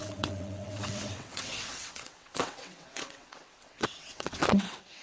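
Handling noise from a phone camera being moved about: scattered knocks and rubs, the loudest a bump near the end. A steady low hum cuts off about one and a half seconds in.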